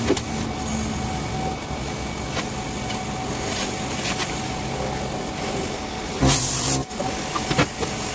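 An engine running steadily, with a few light metal clinks and one short burst of hiss about two-thirds of the way through.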